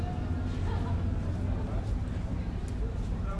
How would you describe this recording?
recording of the walk from the market tunnel on to the lower deck of the bridge